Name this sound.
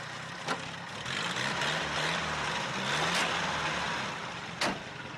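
car engine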